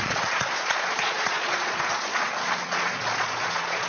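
Church congregation applauding, many hands clapping steadily.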